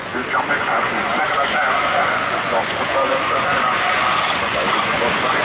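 Indistinct voices talking, with a few faint clicks about four and a half seconds in.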